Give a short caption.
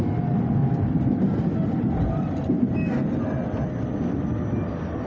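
Electric commuter train slowing into a station, heard from inside the car: a steady rumble of wheels on the rails that eases off, under a motor whine that falls steadily in pitch as the train brakes.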